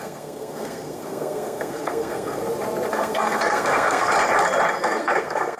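Rapid clicking of many camera shutters as press photographers shoot the manifesto being held up. It is thin at first, builds from about two seconds in, and is densest a little past the middle.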